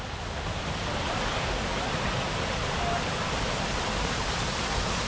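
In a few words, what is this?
waterfall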